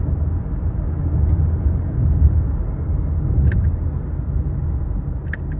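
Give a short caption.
Road and tyre rumble inside the cabin of a 2023 Honda CR-V Hybrid as it slows from highway speed to a stop under regenerative braking, running in EV mode as it slows. The rumble fades steadily as the car slows.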